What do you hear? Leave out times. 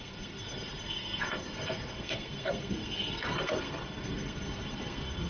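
Hand tools and metal motorcycle parts clinking during dismantling.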